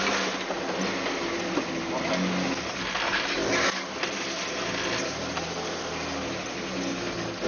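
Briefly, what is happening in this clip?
Pickup truck engine running under load while driving through deep mud.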